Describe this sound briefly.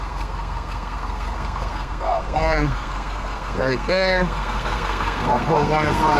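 A truck engine idling with a steady low hum.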